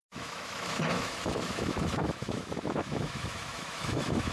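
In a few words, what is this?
diesel truck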